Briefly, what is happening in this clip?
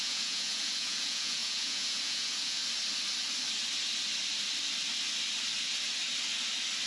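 Shelled field corn streaming from a grain auger's spout into a steel grain bin: a loud, steady hiss of kernels falling onto the bin's spreader.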